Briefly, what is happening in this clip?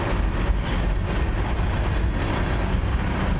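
Freight cars of a long mixed freight train (tank cars, covered hoppers and lumber-loaded flatcars) rolling past: a steady rumble of steel wheels on the rails.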